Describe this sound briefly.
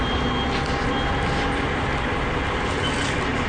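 10.8-litre Cummins ISMe-335 six-cylinder diesel of a Transbus Trident III double-decker bus running steadily.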